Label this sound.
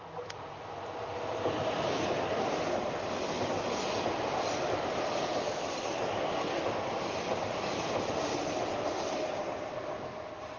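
electric train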